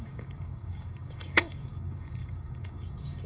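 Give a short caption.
Crickets chirping in a steady, high, pulsing trill over a low rumble.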